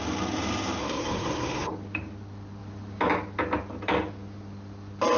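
Benchtop milling machine spindle running steadily while a small end mill cuts a hole in a round metal bar, then stopping abruptly. In the quiet, a few sharp metallic clicks and knocks as the collet block holding the bar is turned and re-clamped in the vise. Near the end the mill starts running again with a steady, louder whine.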